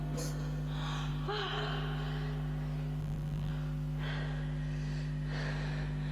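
A lull between songs in a live set: a steady electric hum from the band's amplifiers, with a few faint breaths and murmurs from the room.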